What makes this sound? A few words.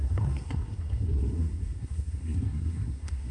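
cat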